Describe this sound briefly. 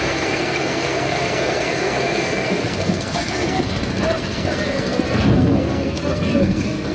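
A large stationary engine with a heavy flywheel running steadily, driving a belt-and-pulley winch.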